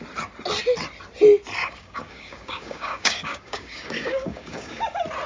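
Dog whining in short cries that bend in pitch, with panting and scuffling as it plays roughly with a person. The loudest cry comes about one and a half seconds in.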